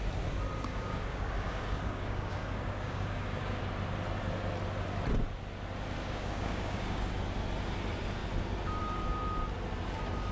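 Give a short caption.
Cat 568 shovel logger's diesel engine running steadily.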